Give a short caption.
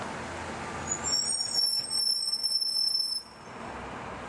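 Street traffic on a busy city avenue: taxis, cars and a city bus passing with a steady roadway rumble.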